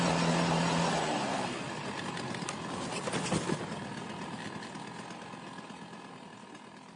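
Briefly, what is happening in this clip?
Spartamet 301 bicycle engine, a small two-stroke, running at a steady pitch.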